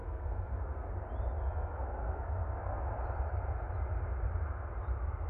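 Airbus A350-900 airliner's Rolls-Royce Trent XWB jet engines running at low thrust while it taxis. The engine noise is a steady rush with a strong low rumble beneath it, swelling slightly about halfway through.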